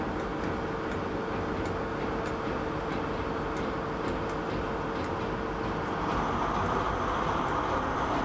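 Diesel engine of a Class 43 HST power car idling at a standstill: a steady mechanical drone with a thin whine. The drone grows louder and brighter about six seconds in.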